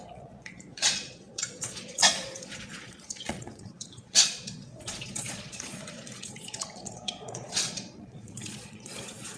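Handfuls of soaked, washed urad dal scooped by hand from a steel bowl and dropped into a steel mixer-grinder jar: irregular short wet drops and rattles of the lentils against the steel.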